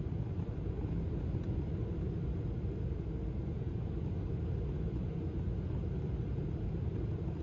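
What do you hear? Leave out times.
Steady cabin noise inside a Boeing 777-300ER on approach, heard from a seat over the wing: its GE90 engines and the rushing air make an even, low rumble that holds at one level.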